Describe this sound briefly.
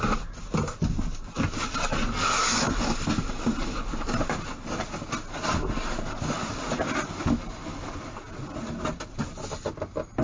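Cardboard box and its packing being handled and opened.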